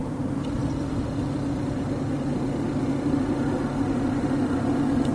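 Diesel freight locomotive approaching, its engine a steady low rumble that grows slightly louder.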